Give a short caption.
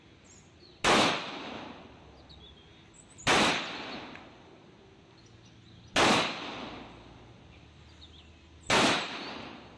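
Pistol fired in slow single shots.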